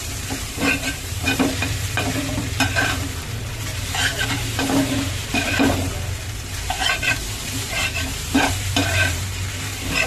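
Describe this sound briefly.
Instant noodles with egg being stir-fried in a pan: steady sizzling under repeated scrapes and clacks of a metal spatula against the pan, with a few short lulls in the stirring.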